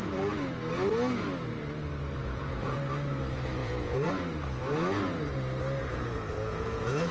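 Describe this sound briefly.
Two-stroke 850 E-TEC engine of a Lynx Boondocker snowmobile running hard as the sled is ridden through deep snow. Its pitch rises and falls over and over as the throttle is worked.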